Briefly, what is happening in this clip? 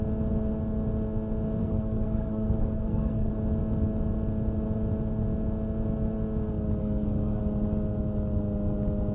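Model aircraft's motor and propeller running with a steady hum.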